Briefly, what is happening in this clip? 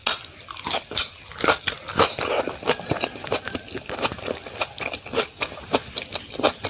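Close-miked chewing and biting of hand-eaten rice and vegetable curry, a dense, irregular run of wet mouth clicks and small crunches.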